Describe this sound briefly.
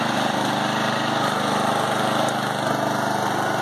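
Murray riding lawn tractor's small engine running steadily under load as it pushes through a mud hole.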